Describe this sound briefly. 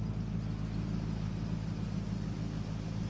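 Koenigsegg Agera R's twin-turbo V8 revving hard several times, the pitch rising and falling.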